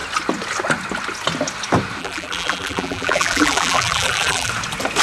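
Small waves lapping and splashing against the hull of a boat at anchor, in irregular little splashes, with two louder rushes of water noise in the second half.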